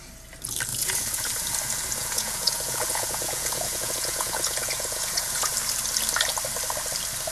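Can of Coca-Cola poured into a slow cooker's ceramic crock, the cola splashing steadily onto a chuck roast and onion soup mix; the pour starts about half a second in.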